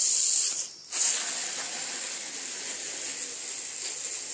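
Garden hose spray hissing steadily as a jet of water washes leaves and debris across a pool-cage screen, with a brief dropout about a second in.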